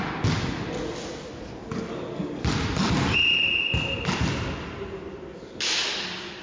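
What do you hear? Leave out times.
Volleyball being played in a gymnasium: repeated thuds of the ball being struck and hitting the wooden floor, echoing in the hall, with players' voices calling out.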